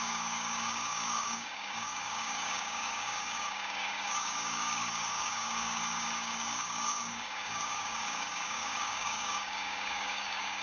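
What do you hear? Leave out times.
Small milling machine running an end mill through a metal part held in a vise.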